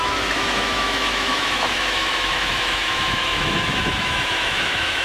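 Triumph 900 Premium horizontal band sawmill running as its saw head travels along the rail track; just after the start the sawing sound of the blade in the wood drops away, leaving the machine's steady whine, which slowly falls in pitch.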